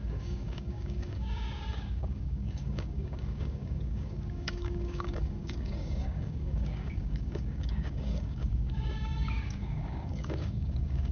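Pani puri being eaten: the crisp puri shells crunch and crackle in short clicks as they are bitten and chewed. Twice a short, wavering animal call sounds in the background over a steady low hum.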